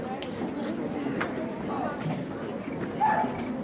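Audience murmuring in a large hall, with sharp, scattered clicks of shoes on the wooden stage and risers as students walk across. A brief voice rises above the murmur about three seconds in, the loudest moment.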